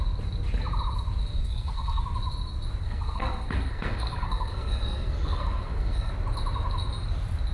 Sitting in the park, Construction noise, Birdsong, Insects sound, Aircraft flying through
Binaural recordings
Taipei City, Taiwan, 15 March 2014